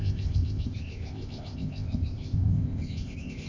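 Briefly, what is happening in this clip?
Caged songbirds chirping.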